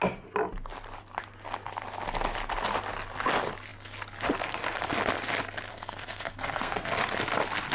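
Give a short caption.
A Victorinox knife with a coarse 250-grit diamond-plate edge slicing through natural-fibre rope, the fibres crackling and crunching irregularly. Rope handling rustles throughout, with a few sharp clicks and knocks.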